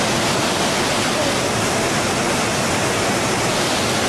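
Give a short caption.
Ryuzu Falls, a cascade waterfall, sending white water down over rocks in a loud, steady rush.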